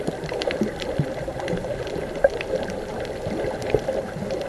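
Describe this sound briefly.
Underwater water noise heard by a submerged camera.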